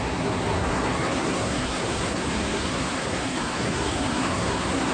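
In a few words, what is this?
stream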